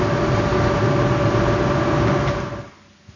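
Steady hiss and low hum with a faint steady tone, the background noise of a recorded talk being played back between sentences. It cuts off suddenly about two and a half seconds in as the playback is stopped.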